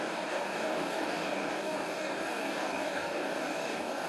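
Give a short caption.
TimberKing 1220 manual band sawmill running steadily at full speed, its engine driving the band blade as the head is pushed by hand through a hemlock log.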